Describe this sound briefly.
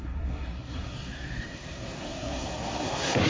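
Brushless electric RC car's motor whine rising in pitch as it speeds up.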